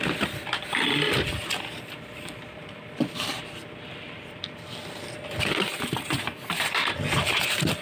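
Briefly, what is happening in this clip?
Cardboard box and packing material being handled: scattered rustles, scrapes and sharp knocks of cardboard and plastic as parts are moved about inside the box.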